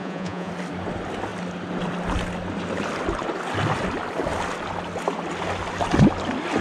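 Shallow river water running and lapping around rocks, with wind buffeting the microphone. A faint steady hum fades out about two and a half seconds in, and a few dull thumps sound near the end.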